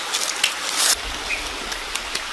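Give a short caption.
Steady rushing of a shallow rocky stream.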